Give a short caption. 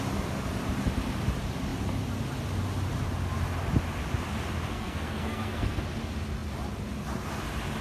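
Small waves breaking and washing up a sandy beach, a steady surf wash, with wind buffeting the microphone as a low rumble and a few brief knocks.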